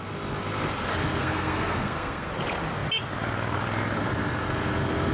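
Motorcycle engine running steadily with road and wind noise as the bike is ridden through traffic. A loud, steady bleep tone cuts in just before the end.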